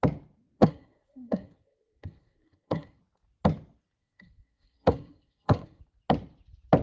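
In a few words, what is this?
axe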